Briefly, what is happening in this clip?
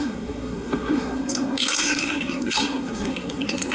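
Milk pouring from a plastic jug into a stainless steel pitcher of espresso, faint splashing and trickling.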